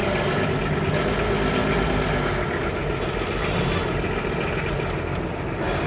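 Car engine running at low speed as the car creeps forward, heard from inside the car's cabin, growing a little louder near the end.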